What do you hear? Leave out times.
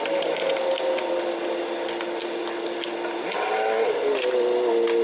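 Light plastic clicks and taps of nail swatch tips being handled and stuck into a swatch book.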